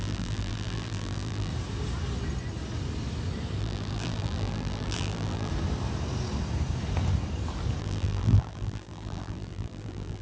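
Wind buffeting a phone microphone outdoors: an uneven low rumble that drops away suddenly about eight and a half seconds in, with a few faint clicks.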